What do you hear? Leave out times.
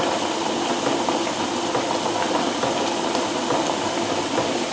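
Water spinach soup at a rolling boil in a small aluminium pot: a steady bubbling with small scattered pops, the vegetables cooking until tender.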